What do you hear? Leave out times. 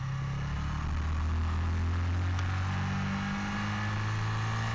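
Motorcycle engine heard from the bike's own onboard camera.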